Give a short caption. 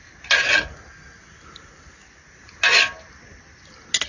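Dishes and utensils being handled, clinking and scraping.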